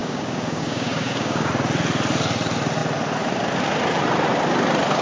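A motor vehicle's engine passing by: it grows louder over a few seconds, then fades near the end.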